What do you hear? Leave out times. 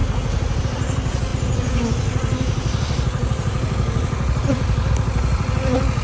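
Honey bee colony buzzing in an open hive over a steady low rumble.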